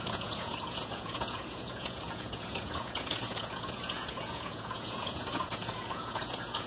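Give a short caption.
Pet water fountain running: a faint, steady trickle of water falling from the spout into the basin, with many small drips and splashes.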